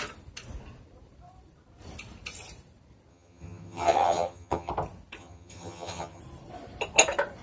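Small hard objects clinking and clattering as they are handled, moved and set down on a desk, in irregular bursts with the sharpest clack near the end.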